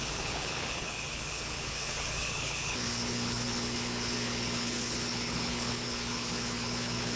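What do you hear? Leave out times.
Pressure washer running, the hiss of its water spray over a steady machine hum.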